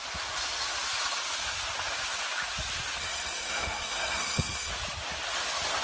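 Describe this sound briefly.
Wind buffeting the microphone: a steady rushing noise with low rumbling.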